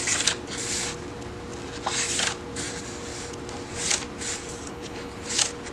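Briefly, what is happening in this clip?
Pages of a softcover paperback book being turned by hand.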